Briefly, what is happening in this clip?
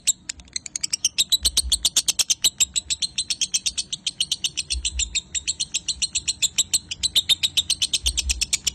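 Fischer's lovebird singing a long ngekek.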